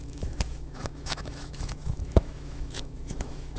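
Rustling and scattered small clicks of handling as a dust mask is put on, over a steady low hum.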